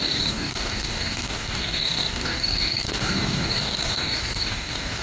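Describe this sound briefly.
Log campfire burning down to embers, crackling with sharp irregular pops.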